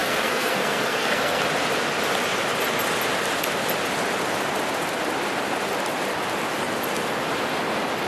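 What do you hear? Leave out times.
Ocean surf washing in on the shore, a steady rushing noise.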